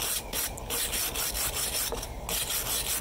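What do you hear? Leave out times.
Steel wire hand brush scrubbing a cast copper puck, in quick runs of back-and-forth scraping strokes with short pauses between runs. The bristles are working at a Teflon coating stuck to the copper, which does not come off with brushing.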